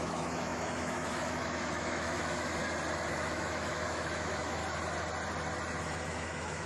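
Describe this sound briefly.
Small tracked rice combine harvester working in a paddy field: its diesel engine and threshing machinery run steadily under load as it cuts and threshes the crop.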